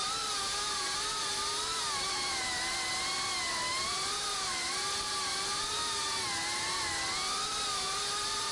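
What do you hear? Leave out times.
Geprc Cinelog 35 cinewhoop drone's brushless motors and propellers whining, the pitch constantly rising and falling with throttle as it flies.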